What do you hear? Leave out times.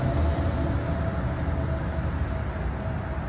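Steady low rumble of a running vehicle engine, with a faint steady whine over it.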